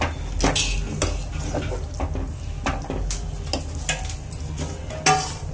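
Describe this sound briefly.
Steel ladle stirring vermicelli and vegetables in water in a large aluminium pot, with irregular scrapes and clinks against the pot.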